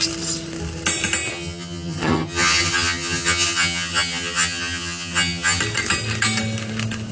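Mustard seeds, curry leaves and crushed garlic, green chilli and cumin sizzling in hot coconut oil, crackling with many sharp clicks, while a metal spoon stirs and scrapes against a stainless steel pot.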